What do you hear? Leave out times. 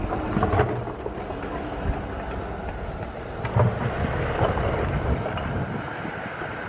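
Wind buffeting the camera microphone outdoors.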